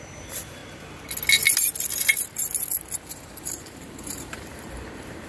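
A brief run of metallic jingling and clinking about one and a half seconds in, lasting about a second and a half, over a faint steady background noise.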